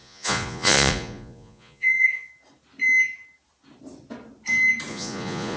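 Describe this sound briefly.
Countertop microwave oven: the door is shut with a knock, the keypad beeps a few times.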